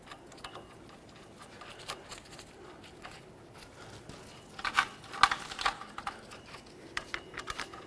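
Steel bolts being started by hand into a Chevy Express 3500 rear axle shaft flange: faint metallic clicks and taps, a few sharper ones clustered about four and a half to five and a half seconds in.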